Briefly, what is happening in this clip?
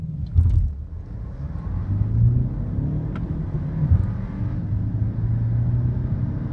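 Car engine heard from inside the cabin while accelerating hard from a standstill.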